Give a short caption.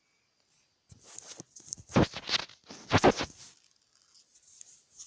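Handling noise from the recording device being moved and repositioned.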